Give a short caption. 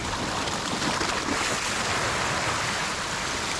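Sea waves washing, with wind buffeting the microphone; the noise swells and eases without a break.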